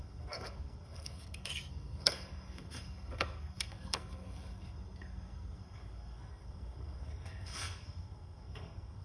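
Pencil scratching along a thin wooden template board and clear plastic ship curves clicking and tapping on a wooden bench as they are shifted, a few scratchy strokes and several short clicks, the sharpest about two seconds in.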